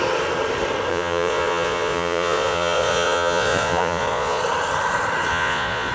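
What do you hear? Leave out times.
Radio-controlled scale model helicopter flying: a steady engine-and-rotor whine whose pitch shifts up and down as it manoeuvres.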